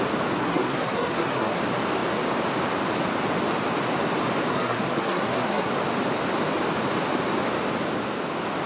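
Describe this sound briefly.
Whitewater river rapids rushing steadily: a loud, constant noise of churning water over boulders.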